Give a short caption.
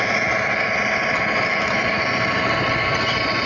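Williams O-gauge NW-2 switcher locomotives, a series-wired pair, running with a nine-car train on three-rail tubular track.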